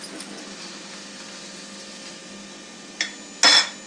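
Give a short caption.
Steel spoon and spatula clinking against cookware at an iron tawa.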